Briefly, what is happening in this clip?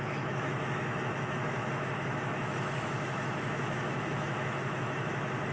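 Alsthom diesel-electric locomotive running at the platform as it starts to pull a train away.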